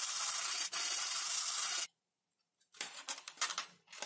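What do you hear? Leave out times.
Hands bending, rubbing and pressing thin 5 mm XPS foam sheets, making a dry, scratchy rubbing and crinkling with small clicks.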